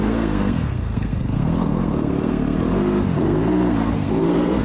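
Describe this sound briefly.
Motocross dirt bike engine being ridden hard, revving up and dropping back again and again through the gears, heard close from the rider's helmet.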